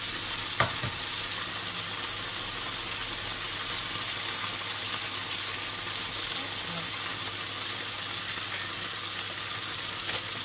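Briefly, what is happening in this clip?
Pork, bitter melon and eggs sizzling in a nonstick frying pan while a wooden spatula stirs and scrapes through them.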